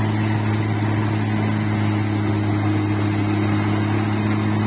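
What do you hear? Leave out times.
Rice combine harvester running while it cuts the paddy crop: a steady, even engine drone with a strong low hum.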